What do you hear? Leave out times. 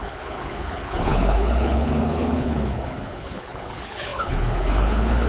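Hay squeeze truck's engine revving up and easing off again and again as it works, with a high whine that rises and falls along with the revs.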